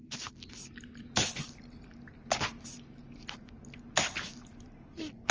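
A spoon stirring raw pork chunks in a thick cornflour marinade in a metal bowl: irregular wet squelches and knocks of the spoon against the bowl.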